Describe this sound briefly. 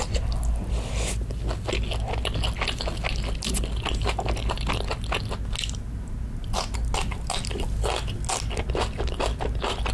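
Close-miked wet chewing, with many small mouth clicks and smacks: a person eating fatty beef large intestine (daechang) and chicken in a spicy stew.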